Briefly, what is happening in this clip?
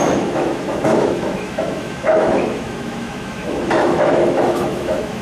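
Bowling alley machinery clattering: irregular knocks and clunks over a steady mechanical hum.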